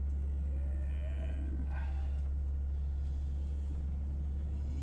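Heavy dump truck's diesel engine running, a steady low rumble heard inside the cab.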